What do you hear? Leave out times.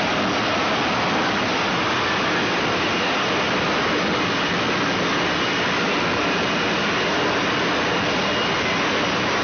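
F-35B Lightning II hovering for a vertical landing: its jet engine and lift fan give a loud, steady roar, with a faint high whine on top.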